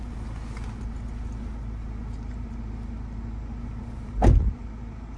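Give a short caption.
Steady low hum of a car idling with the occupants inside.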